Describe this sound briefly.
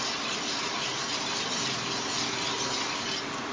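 A spoon scraping and stirring whole wheat flour roasting in ghee in a metal kadhai.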